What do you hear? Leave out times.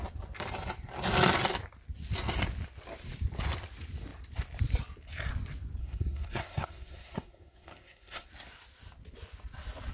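Scattered knocks and scuffs of hand building work: footsteps on rough ground and concrete blocks and tools being handled, with a low rumble underneath.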